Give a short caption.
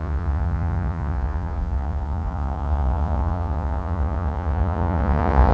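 Outdoor traffic noise: a steady low rumble.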